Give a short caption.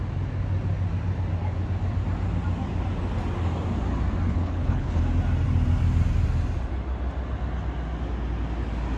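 Road vehicle engine running close by in street traffic.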